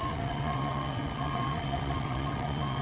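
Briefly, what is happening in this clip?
Concrete mixer truck reversing, its backup alarm sounding a steady series of evenly spaced beeps over the diesel engine running.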